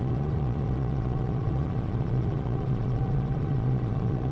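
Robinson R44 Raven II helicopter in a low hover just after lifting off: its six-cylinder Lycoming engine and rotors running at flying power, a steady drone heard inside the cabin.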